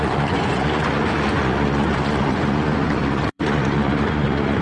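Steady rush of river water and passing inland barges' wash, with a low rumble underneath. The sound drops out completely for a split second about three and a half seconds in.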